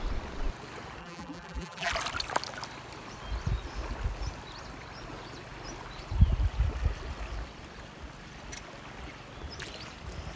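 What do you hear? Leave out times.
Shallow river water running over rocks, with low rumbling bumps now and then.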